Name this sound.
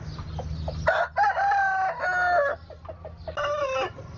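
rooster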